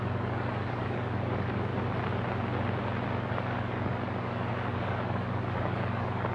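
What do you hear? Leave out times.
A steady rumbling noise from the old film's soundtrack.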